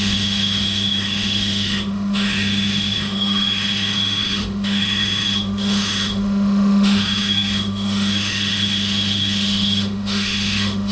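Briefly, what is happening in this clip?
Lapidary grinding machine's motor running with a steady hum while an opal is ground on a water-fed grinding wheel.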